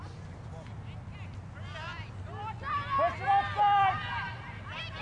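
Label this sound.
shouting voices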